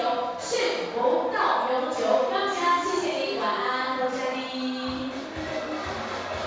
Daren St., Tamsui Dist., Taiwan - Karaoke
Folk Evening party, Dinner Show, Host, Karaoke
Zoom H2n Spatial audio
New Taipei City, Taiwan, 11 June 2016